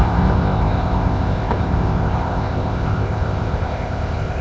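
Diesel engine of a Grove RT530E rough-terrain crane running steadily, a constant low engine drone.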